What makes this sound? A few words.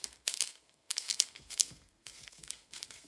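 plastic bag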